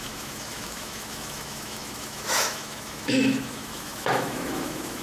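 Thick gravy simmering in a frying pan on a gas burner with a faint steady sizzle. Near the middle come a short breathy noise and a brief low voice-like sound, then a sharp tap.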